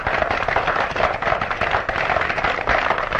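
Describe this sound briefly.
A large group of children clapping together: a dense, steady patter of many hand claps.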